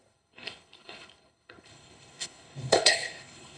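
Soft knocks of cucumber pieces going into a stainless-steel mixer-grinder jar, then a sharp metallic clank about three seconds in that rings briefly.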